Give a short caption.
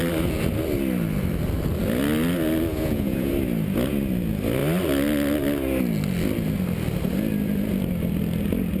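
Suzuki 250 motocross bike's engine, heard from the rider's helmet, revving up and dropping off again and again as the rider twists and rolls off the throttle and shifts around the track. Wind rushes over the microphone throughout.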